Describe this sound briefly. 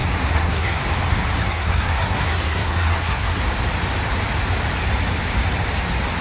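Steady road noise inside a moving car: a constant low rumble with tyre hiss.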